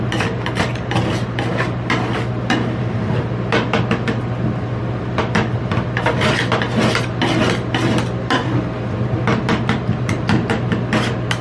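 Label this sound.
spatula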